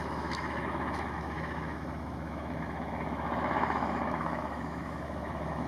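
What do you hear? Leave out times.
Firefighting helicopter flying, a steady rapid rotor beat over engine drone.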